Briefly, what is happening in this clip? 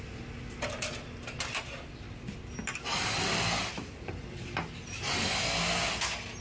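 A hex key turning the brass service valves on a split-type air conditioner's outdoor unit, with small metal clicks and several short hisses of refrigerant as the valves are opened into the newly vacuumed lines.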